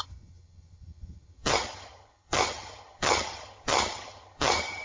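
Five pistol shots fired at a steady pace, the first nearly two seconds in and then one about every 0.7 s. A shot timer's par-time beep sounds together with the fifth shot.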